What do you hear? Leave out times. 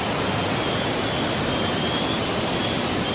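A shallow, rocky river rushing over stones: a steady, even sound of flowing water.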